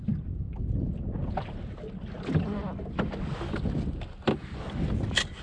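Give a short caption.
Water slapping against a small boat's hull with wind buffeting the microphone, broken by a handful of sharp knocks and clicks.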